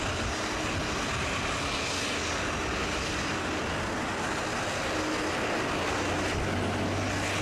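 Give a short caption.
Aircraft engines running loud and steady as a plane operates close by.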